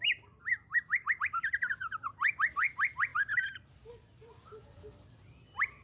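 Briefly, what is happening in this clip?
Male white-rumped shama singing loudly in about half a dozen bursts of varied phrases, including fast even trills, with short pauses between them.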